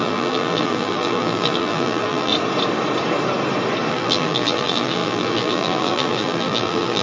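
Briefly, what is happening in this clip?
Fuluri fritters deep-frying in a black iron kadai of hot oil, the oil bubbling steadily over a continuous low rumble, with scattered sharp clicks from spattering oil and the slotted spoon.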